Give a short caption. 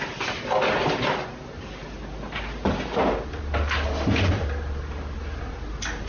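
Kitchen handling sounds: a series of knocks and clunks as ingredients are set down on the countertop.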